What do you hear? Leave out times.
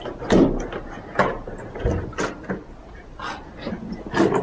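Large empty plastic water bottle knocked and set down on a carpeted floor by a baby: a string of irregular plastic knocks and crackles.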